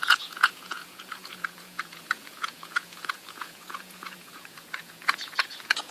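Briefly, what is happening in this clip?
Appenzeller Mountain Dog cross chewing and biting raw meat: wet clicking chews and tearing bites.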